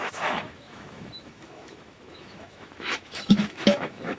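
Palmyra sprouts being set upright into an earthen clay pot: short dry knocks and rustles as the stiff sprouts tap against each other and the pot, a few near the start and a quicker run of them from about two and a half seconds in.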